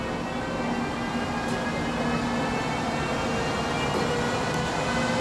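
Trenitalia E.402B electric locomotive pulling out with a train, its traction drive whining in several tones that slowly rise in pitch as it gathers speed, over a low rumble of wheels. A single sharp click about four seconds in.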